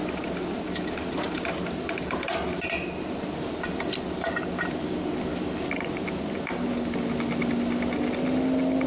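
Small sharp clicks and taps of a screwdriver and wires working the terminal blocks of a steel electrical control panel, over a steady low background hum; faint held tones come in near the end.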